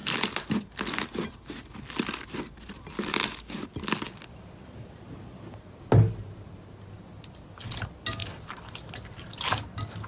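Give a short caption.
Hands squishing slime in a glass bowl.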